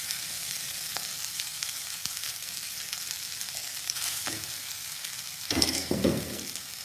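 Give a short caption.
Rice sizzling as it goes into hot oil and spices in a non-stick kadhai, while a spatula stirs it, with repeated scrapes and taps against the pan.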